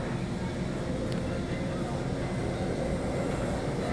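Metrolink commuter train in motion, heard from inside a passenger car: a steady rumble of the wheels on the rails.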